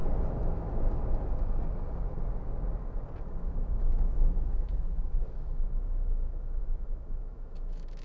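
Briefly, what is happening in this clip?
Cabin noise inside a 2009 Jeep Wrangler 2.8 CRD turbodiesel on the move: a steady low rumble of road, wind and engine.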